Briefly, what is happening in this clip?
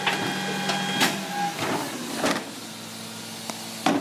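Rear-loading garbage truck at the curb: its engine runs with a steady hum, while trash from wheeled carts knocks and clatters into the hopper.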